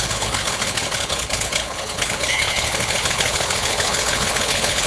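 1926 Buick fire truck's engine idling with a steady, even firing beat, the truck standing still.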